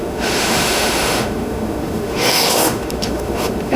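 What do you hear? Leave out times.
A person eating close to the microphone, chewing and crunching, broken by scattered sharp clicks and several short louder rushes of noise.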